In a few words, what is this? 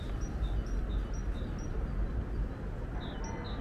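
songbird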